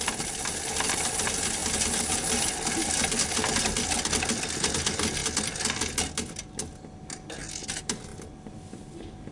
langenfeld, im schaufsfeld, sparkasse - langenfeld, sparkasse, geld zählen 02
geldzählmaschine, direktmikrophonierung
Vorgang 02
soundmap nrw - sound in public spaces - in & outdoor nearfield recordings